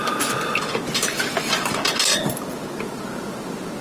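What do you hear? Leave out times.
Handling noise from small objects being moved: a sharp knock, a brief squeak with light clattering.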